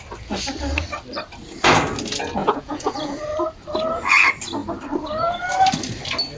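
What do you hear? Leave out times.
Domestic hens clucking in short scattered calls, with a few sharp knocks among them.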